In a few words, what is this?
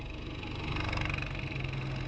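go-kart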